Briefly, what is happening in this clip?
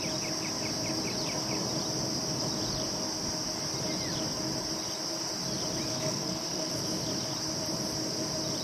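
Steady, high-pitched drone of an insect chorus, with faint short chirps over it.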